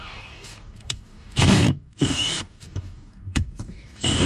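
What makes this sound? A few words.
power tool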